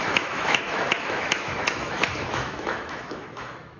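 Audience applauding, with one nearby clapper's claps standing out at about three a second; the applause dies away near the end.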